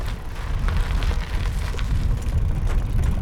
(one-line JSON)
{"title": "Rezerwat Morasko, Meteorytowa road - bumpy ride", "date": "2015-05-24 12:35:00", "description": "two bikes bouncing and clanking on a road made of uneven concrete slabs full of holes and bumps.", "latitude": "52.48", "longitude": "16.89", "altitude": "122", "timezone": "Europe/Warsaw"}